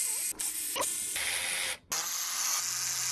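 Cordless electric ratchet running in several bursts, with short stops between them about half a second in, midway and near the end.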